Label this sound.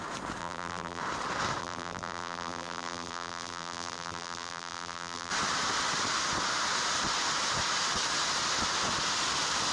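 firework fountain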